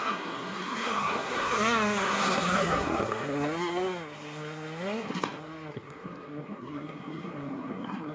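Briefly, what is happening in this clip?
Rally car engines at full throttle, revving up and down through rapid gear changes, with a few sharp cracks where the throttle lifts.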